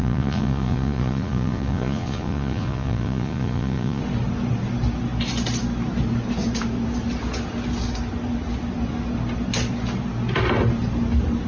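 Two sharp knocks about two seconds apart, over a steady low hum, with a few faint clicks before them.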